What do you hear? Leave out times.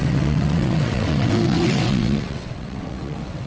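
Street traffic of motor scooters and cars passing close by, their engines running.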